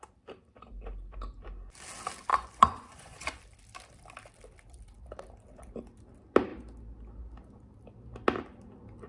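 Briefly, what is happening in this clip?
A chunk of dry white chalk bitten with a loud crunch.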